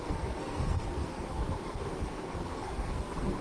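Low, uneven rumbling noise on the microphone, like wind or air buffeting it, with no clear distinct events.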